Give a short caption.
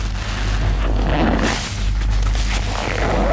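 Soap-soaked sponge squeezed and kneaded by rubber-gloved hands in a basin of foamy water: wet squelching and sloshing.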